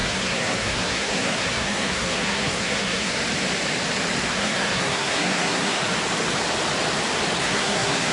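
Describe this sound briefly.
Shallow stream water running over rocks and stones: a steady rushing and splashing.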